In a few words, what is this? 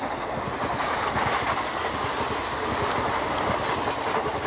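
train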